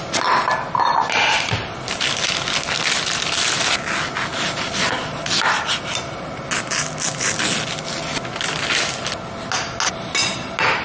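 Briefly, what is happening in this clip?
Kitchen knife chopping fruit on a wooden cutting board.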